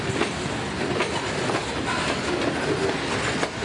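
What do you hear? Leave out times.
Freight train of covered hopper cars rolling past: a steady rumble of steel wheels on rail, with repeated clicks as the wheels cross the rail joints.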